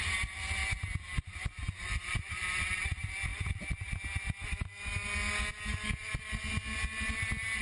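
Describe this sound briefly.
Onboard sound of a racing kart engine at speed, its pitch climbing in long rising sweeps as it accelerates and dropping back off several times as it slows for corners.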